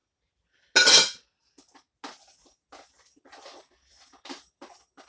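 A steel slotted spoon set down on a ceramic plate with a loud clatter about half a second in, followed by a string of light clinks and knocks of kitchen utensils and dishes.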